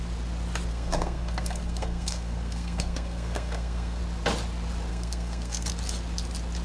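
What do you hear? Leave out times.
Foil trading-card pack being handled and torn open.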